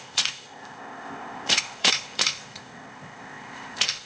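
KWA ATP gas blowback airsoft pistol firing seven shots in three quick strings (two, then three, then two), about a third of a second apart. Each shot is a sharp crack as the gas-driven slide cycles back and forward.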